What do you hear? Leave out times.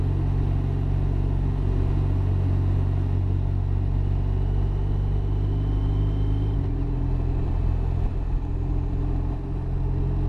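BMW R1200RT's flat-twin engine running steadily under way, heard from the rider's seat.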